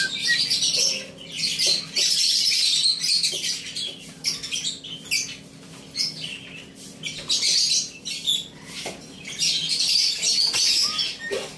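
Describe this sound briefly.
Many caged lovebirds and cockatiels chirping and chattering without a break.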